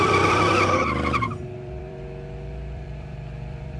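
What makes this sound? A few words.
go-kart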